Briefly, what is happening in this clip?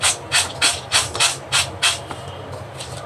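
Roasted peanut halves shaken back and forth in a steel bowl.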